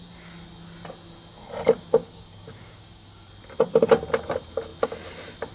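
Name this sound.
motor parts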